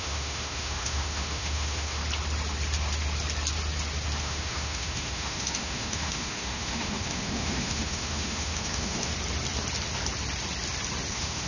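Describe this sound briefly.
Steady rain falling, with many separate sharp drop hits throughout.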